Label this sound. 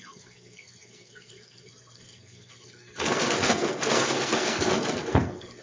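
clicks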